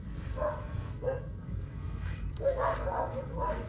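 A dog barking and yipping several times: two short yips early, then a quick run of barks later on.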